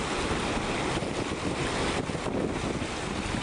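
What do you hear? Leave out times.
Shallow waves washing over lava rock at the shoreline, a steady rushing of water, with wind buffeting the microphone and making an uneven low rumble.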